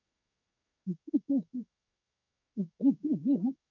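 A muffled person's voice, low and dull with no crisp upper tones: two short runs of syllables, one about a second in and one near the end, with dead silence around them.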